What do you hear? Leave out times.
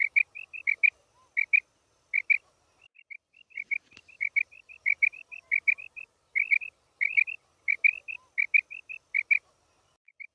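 Female quail calling: short, quick call notes repeated in rapid runs. It is a recorded call played on a loop.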